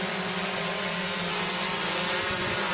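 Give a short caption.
DJI Mavic Pro quadcopter's four propellers whining steadily at close range, the pitch wavering.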